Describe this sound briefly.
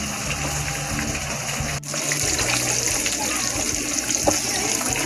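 Battered shrimp deep-frying in hot oil: a steady, loud sizzle.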